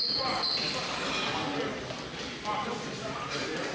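Two short, shrill referee's whistle blasts about half a second apart, at the start, over crowd chatter echoing in a school gym.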